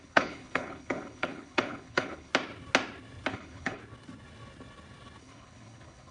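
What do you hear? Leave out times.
Kitchen knife slicing button mushrooms on a plastic cutting board.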